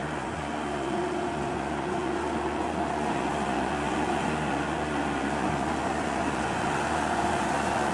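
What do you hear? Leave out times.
New Holland LS190 skid steer loader's diesel engine running under load as the machine drives and works its loader arms.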